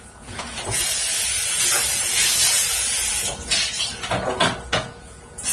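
A steady high-pitched hiss, heard twice: a spell of about two and a half seconds starting about half a second in, and another starting near the end.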